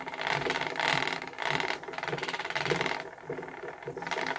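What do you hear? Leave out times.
Wooden treadle spinning wheel running while yarn singles are spun: a continuous rhythmic clatter and clicking of the wheel, treadle and flyer, swelling and dipping with the treadling.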